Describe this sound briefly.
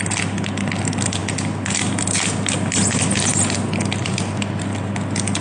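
Crinkly plastic wrapper of a packaged chocolate cupcake being torn open and crumpled by hand.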